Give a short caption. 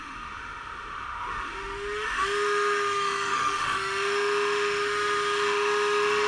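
Snowmobile engine riding through deep powder, revving up and down with the throttle so its pitch rises and falls again and again.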